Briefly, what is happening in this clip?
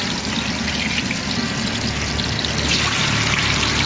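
Hot oil sizzling steadily as batagor (fish-paste-stuffed tofu) deep-fries in a wok.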